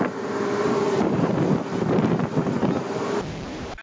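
A boat's motor running with a steady whine, drowned in wind buffeting the microphone. It eases off somewhat near the end.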